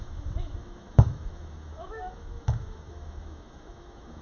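A beach volleyball is struck by players' hands and arms during a rally: four sharp hits a second or two apart, the second the loudest. Faint voices call in between.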